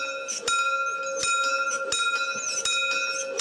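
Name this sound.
crossing bell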